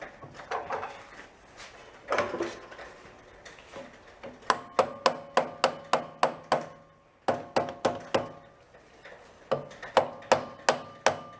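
Soft-faced mallet tapping a steel drum onto a lathe-turned shaft, driving it on for a tight test fit. The taps come in two quick runs of about four a second, each with a short metallic ring from the drum.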